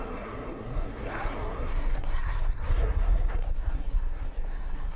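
Turbine of a BVM Renegade model jet (EvoJet 220) in flight. Its roar grows louder about two seconds in, with a faint whine that slides slightly down in pitch as it passes.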